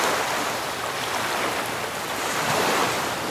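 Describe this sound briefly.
Small waves washing in over a shallow sand beach.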